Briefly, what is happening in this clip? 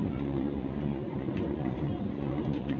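Steady cabin noise of an Airbus A320-family jet airliner in flight, heard from a window seat: a constant low rush of engines and airflow that does not change.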